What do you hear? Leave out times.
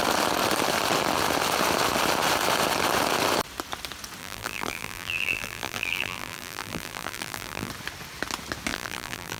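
Steady rain on the fabric of a tent, heard from inside.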